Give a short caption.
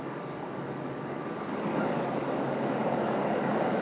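Kintetsu 7000 series electric train running between stations.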